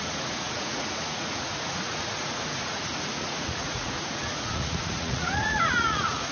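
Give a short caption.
Steady, loud hiss throughout.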